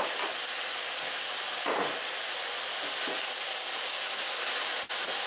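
Shredded white cabbage and okra sizzling with a steady faint hiss in a stainless steel pot, with a few short clacks and, in the second half, a wooden spoon stirring and scraping through the vegetables.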